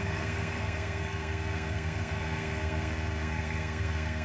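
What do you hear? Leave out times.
A propeller aircraft's engine and propeller droning steadily at cruise power, with no change in pitch or level.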